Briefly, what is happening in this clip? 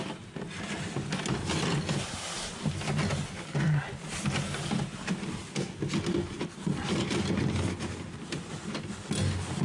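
Irregular clicks, taps and scrapes of stiff electrical wires and hand tools being handled while a phase conductor is wired into a distribution board, with several sharper knocks.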